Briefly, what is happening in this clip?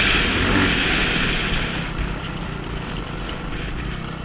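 Off-road motorcycle engine running under way on a dirt trail, picked up close by an action camera on the bike.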